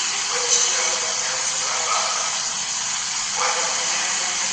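Steady background hiss of room noise, with a few faint brief sounds about one, two and three and a half seconds in.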